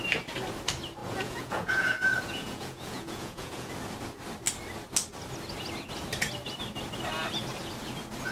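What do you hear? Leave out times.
Clicks, knocks and rattles of a plastic flashlight being unscrewed and taken apart by hand.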